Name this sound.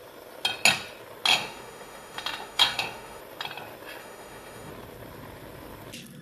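pot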